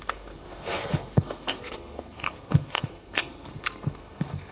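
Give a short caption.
Close-miked eating of rice and chicken curry by hand: chewing and wet mouth sounds with many sharp, irregular clicks, along with the fingers mixing the rice and curry on a steel plate.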